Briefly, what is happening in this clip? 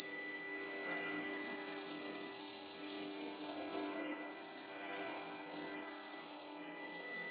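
Induction hardening line for steel plate running: a loud, steady, high-pitched whine with fainter tones above and below it, over a lower steady hum. The whine comes from the induction heating coils and their medium-frequency power supply while the plates are being heated.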